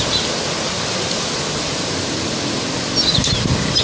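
Wind rumbling on the microphone outdoors, with a few light clicks and knocks near the end as shock-corded tent pole sections are handled and fitted together. A bird chirps faintly just before the clicks.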